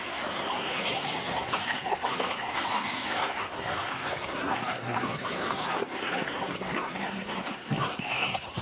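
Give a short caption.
Floodwater and rain washing along a flooded street curb in a heavy storm.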